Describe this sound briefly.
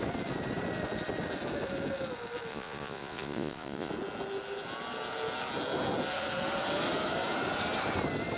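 A small motorbike's motor whining as it rides, its pitch rising and falling with speed, with wind rushing across the microphone.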